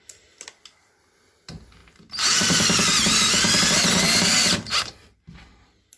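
Cordless drill-driver driving a 32 mm self-drilling countersunk screw through the crossbar into the frame profile of a mosquito-net window guard. It starts about one and a half seconds in and runs for about two and a half seconds before stopping abruptly. A few light clicks of handling come before and after.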